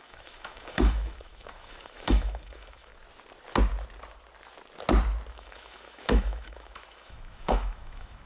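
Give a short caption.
Wood being chopped.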